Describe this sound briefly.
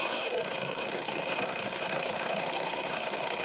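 Juki MS-1190 industrial tape sewing machine stitching tape onto fabric.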